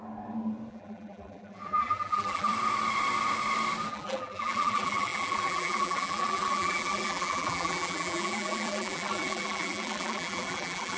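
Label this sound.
bandsaw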